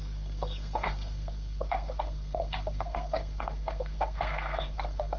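Horses' hooves clopping at a walk on hard ground: a run of light, irregular clops, several a second.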